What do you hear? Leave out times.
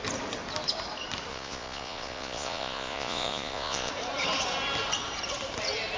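Players' shouts and calls carrying across an outdoor hard-surface football pitch, with occasional thuds of the ball on the court.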